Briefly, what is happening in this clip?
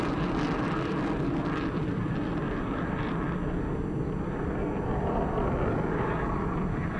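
Blue Angels F/A-18 Hornet's twin turbofan engines passing low overhead.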